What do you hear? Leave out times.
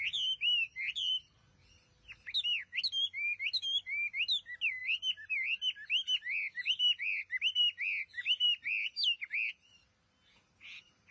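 Chinese hwamei (Garrulax canorus) singing.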